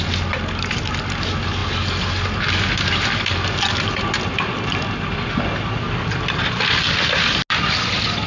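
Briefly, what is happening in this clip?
Crushed ice crunching and clinking in a metal basin as hands dig live giant river prawns out of the ice water, with their hard shells and long claws clattering against one another and the steel bowl. Irregular sharp clicks and crackles, broken by a few abrupt cuts.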